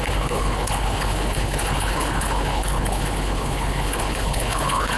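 Light, irregular clicks of keys being pressed on a freshly replaced Asus Eee PC Seashell netbook keyboard, several a second, over a steady low hum. Some keys on the new keyboard still stick and are slow to spring back.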